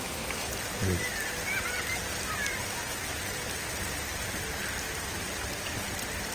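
Steady patter of rain mixed with small hailstones.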